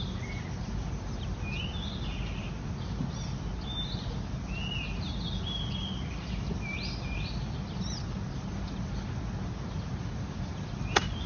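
Birds chirping over a steady low outdoor background. About a second before the end, a single sharp click as a golf club strikes the ball on a short pitch shot from beside the green.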